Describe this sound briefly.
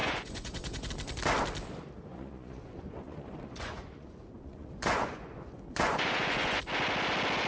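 Blank-firing mock battle.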